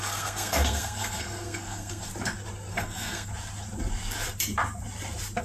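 Grips tightening the chrome nut of a bar mixer shower valve onto its wall fitting through a wad of paper towel: light rubbing and scattered small metal clicks, one sharper click about two-thirds of the way through, over a low steady hum.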